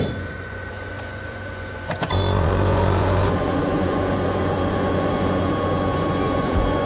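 Makeblock Laserbox laser cutter running a cutting job: a sharp click at the start, then a steady fan hum. About two seconds in, after a couple of clicks, it gets louder and a steady whine joins as the laser head traces a circle.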